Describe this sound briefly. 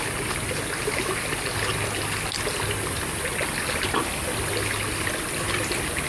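Shallow stream trickling steadily. A few sharp clicks are scattered through it.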